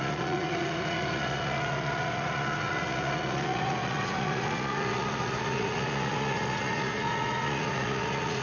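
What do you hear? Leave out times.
Mahindra 265 tractor's three-cylinder diesel engine running steadily under load while pulling a cultivator through the soil.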